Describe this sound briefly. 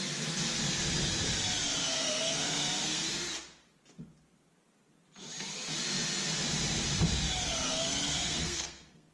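Cordless drill driving two-and-a-half-inch drywall screws through stacked hockey pucks into a broken hockey stick.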